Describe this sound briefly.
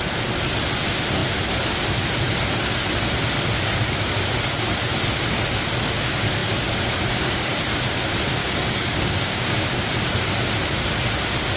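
Double-drop waterfall in good flow, a steady, unbroken roar of falling water.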